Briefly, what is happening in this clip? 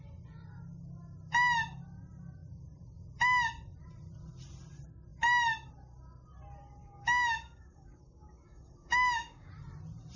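Mouse-deer (kancil) lure call.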